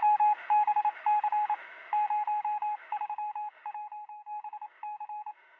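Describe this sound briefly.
Morse code.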